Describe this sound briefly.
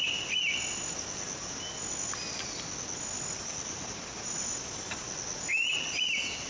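Indian pitta giving its two-note whistled call.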